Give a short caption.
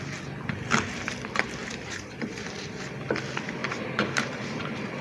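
Hand mixing and kneading a soft shami kabab mixture of shredded chicken, ground spices and chopped green chillies in a steel tray: faint, irregular squishing with occasional light clicks.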